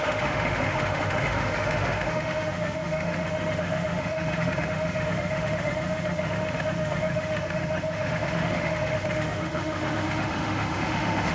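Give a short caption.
Johnson V4 two-stroke outboard motor running steadily, with a steady hum over a low rumble.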